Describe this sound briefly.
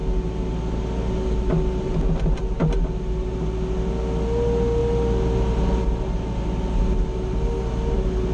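Mini excavator's diesel engine running steadily, heard from inside the cab, with a hydraulic whine that rises and dips in pitch several times as the machine swings and works.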